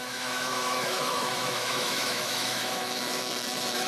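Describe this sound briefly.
The small scooter engine (a Peugeot Vivacity unit) of a Forshaga Shopper microcar revs up and eases off repeatedly as it is driven in circles.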